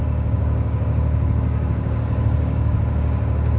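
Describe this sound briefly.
Fishing boat's engine running steadily, a deep hum with a faint steady whine above it.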